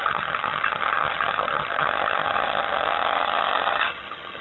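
UNI-COM clock radio's speaker giving crackling static and then a steady buzzing tone as the tuning dial is turned between stations. A sharp click about four seconds in, after which the sound drops to a faint hiss.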